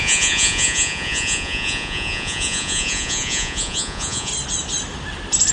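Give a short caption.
Several small birds chirping and whistling throughout.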